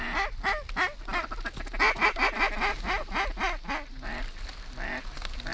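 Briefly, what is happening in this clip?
Mallards quacking and chattering, many calls overlapping.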